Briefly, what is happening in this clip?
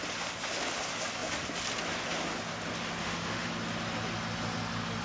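Diesel engine of a long-reach demolition excavator running steadily, under the crunching and cracking of brick and charred timber as its attachment tears into the building. A few sharp knocks of falling debris stand out.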